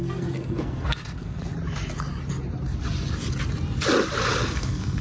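Weighted cast net hitting the water about four seconds in: a brief spattering splash as the ring of mesh and lead weights lands on the surface. A steady low hum runs underneath.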